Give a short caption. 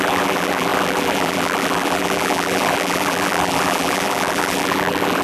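Loud, steady rush of a big whitewater rapid, water pouring over and between boulders.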